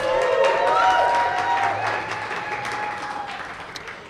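Audience applauding, with a few voices cheering over the clapping, fading out over a few seconds.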